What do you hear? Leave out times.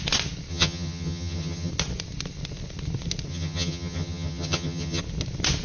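Wood fire crackling in a fireplace: irregular sharp pops and snaps over a low steady rumble and faint hiss.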